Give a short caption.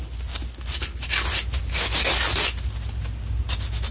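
Small needle file rasping on the cut end of a wooden popsicle stick, smoothing its rough edges in several short runs of quick, faint scratchy strokes.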